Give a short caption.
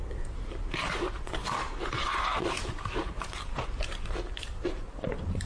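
Chewing of soft, powdery ice.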